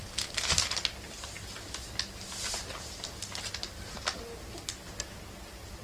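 Four-week-old rough collie puppies scuffling at play on newspaper and fleece bedding: paws scrabbling and newspaper crinkling in short scratchy clicks, with a single thump about a third of half a second in.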